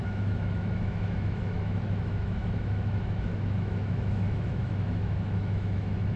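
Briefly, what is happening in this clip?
BART 1972 Rohr B2 rapid-transit car running at steady speed between stations, with its Adtranz 1507C traction motors and steel wheels on rail. It gives a loud, even low rumble with a faint high whine that holds its pitch.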